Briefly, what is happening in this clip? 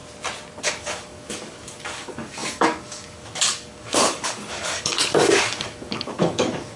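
Metal tools clinking and knocking on a workbench as they are handled and set down.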